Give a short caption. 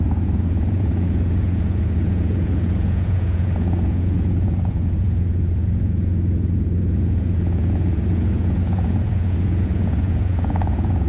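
Robinson R22 helicopter in steady cruise flight, heard from inside the cabin: a loud, even low drone of engine and rotor.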